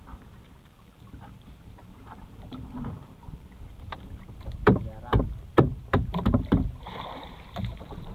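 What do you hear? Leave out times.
Small fishing boat at sea: irregular knocks and clatter against the boat.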